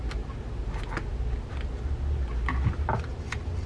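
Scattered light clicks and taps of small reel parts and tiny screws being handled and fitted with a small screwdriver on an Okuma Komodo SS baitcasting reel, a few clicks coming close together about three seconds in, over a low steady hum.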